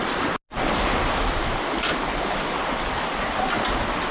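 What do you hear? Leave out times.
A steady rushing noise with a few faint ticks.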